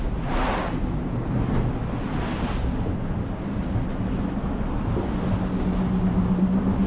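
Wind and sea rushing past an Ultim trimaran sailing fast, heard from inside its covered cockpit, with wind buffeting the microphone. A low steady hum underneath grows louder for a couple of seconds near the end.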